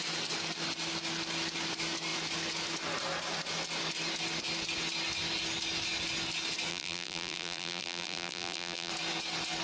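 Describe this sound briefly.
Automatic horizontal wrap-around labeling machine running.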